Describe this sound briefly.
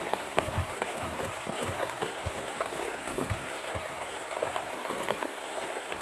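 Steady light rain falling on leaves and the ground, with many small scattered drips and ticks.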